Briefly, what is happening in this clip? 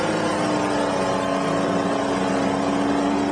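Terex TS-24 motor scraper's diesel engines running hard under load as the bowl cuts and loads dirt.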